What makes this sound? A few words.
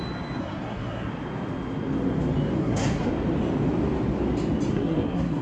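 train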